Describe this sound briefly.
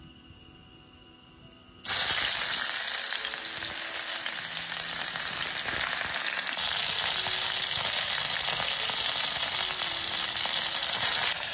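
Food frying in a hot pan.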